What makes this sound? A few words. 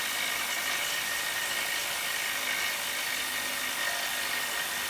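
cordless drill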